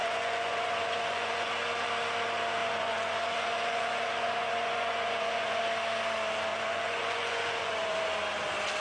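Crawler tractor running steadily under load, a constant machine whine held over a loud rushing noise, with a few faint ticks near the end.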